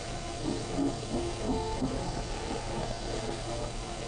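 A steady low hum with a run of soft, evenly spaced low thuds, about three a second, starting about a second in and lasting to near the end.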